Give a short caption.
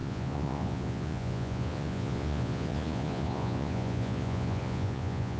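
A low, steady rumbling noise that slowly grows louder.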